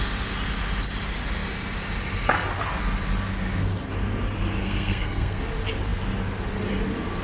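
Steady hum of city road traffic, with one brief sharp click about two and a half seconds in.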